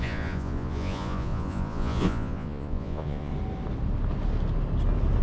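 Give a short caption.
Street traffic.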